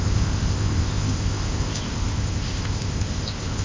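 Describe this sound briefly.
Outdoor ambience: a low steady rumble with scattered crackles of dry leaves as a cat steps about, and a few faint high bird chirps.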